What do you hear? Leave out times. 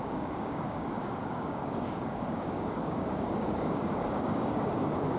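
JR East 211 series electric train moving out past the camera.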